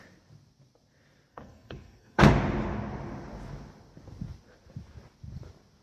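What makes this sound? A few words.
car door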